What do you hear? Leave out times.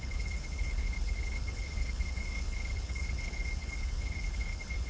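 Steady background noise from a wildlife nest camera's microphone: a constant low rumble and hiss with a thin, unbroken high whine over it, and no distinct events.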